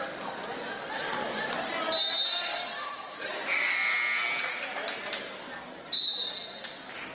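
Sounds of a basketball game in a school gym: players' and spectators' voices, short high squeaks, and one loud shrill blast about a second long just after the middle.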